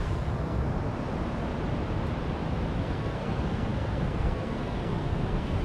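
Bâlea waterfall: falling water making a loud, steady rush of noise.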